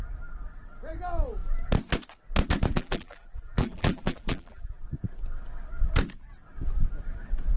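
Snow geese honking overhead, then a volley of shotgun fire from several Benelli Super Black Eagle semi-automatic shotguns: about a dozen shots in quick bursts between one and a half and four and a half seconds in, and one last shot a little later. Wind rumbles on the microphone.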